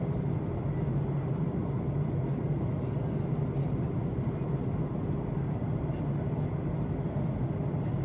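Steady cabin noise inside a Boeing 737-800 airliner: the low drone of its CFM56-7B turbofan engines and rushing airflow, heard from a seat over the wing while descending through cloud on approach.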